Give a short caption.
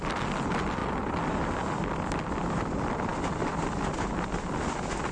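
Fire whirl over a burning scrubland hillside: a loud, unbroken rush of wind buffeting the microphone as the spinning column of smoke and ash sweeps over the ground.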